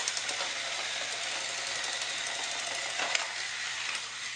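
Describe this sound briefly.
Motorised toy trains running on their track.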